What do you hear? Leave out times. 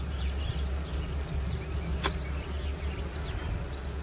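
Outdoor field ambience: a steady low rumble under a dense chorus of many short, high bird chirps overlapping one another.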